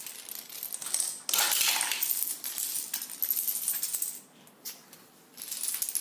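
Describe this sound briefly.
A long chain of small plastic dominoes toppling one after another on a marble floor.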